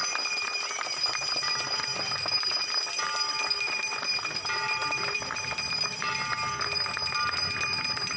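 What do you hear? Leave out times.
Bells ringing continuously.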